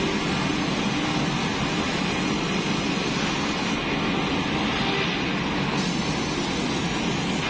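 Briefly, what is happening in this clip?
Steady rushing machine noise of an automatic furniture spray-painting line, with faint humming tones and one short click late on.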